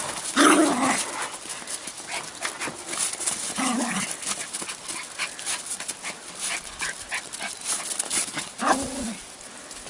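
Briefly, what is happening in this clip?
Small dogs barking playfully.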